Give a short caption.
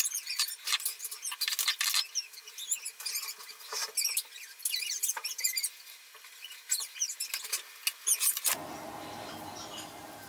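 Small hand tools and silver parts being handled at a jeweller's bench.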